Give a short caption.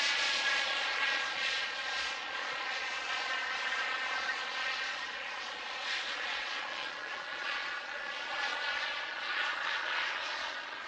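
Four small jet turbines of a large 1/13-scale RC Airbus A380 model running in flight as it passes overhead.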